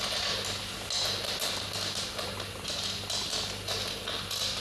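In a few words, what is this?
coins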